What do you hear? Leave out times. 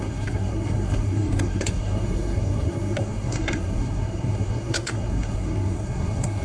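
A few sharp clicks and knocks of metal parts being handled and fitted as a vacuum packing machine is reassembled.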